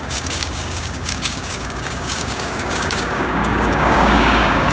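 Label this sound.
vehicle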